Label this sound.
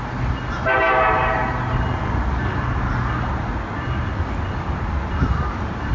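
train horn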